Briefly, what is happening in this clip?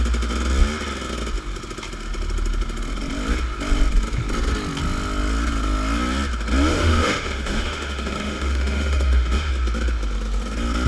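Dirt bike engine revving up and down again and again as the bike picks its way along a trail, heard from a microphone mounted on the handlebars, over a steady low rumble.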